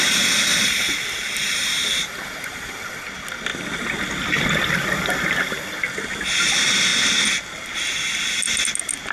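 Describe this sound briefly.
Scuba diver breathing on a regulator underwater: a hissing inhale alternates with a longer bubbling, gurgling exhale, about four breaths in all.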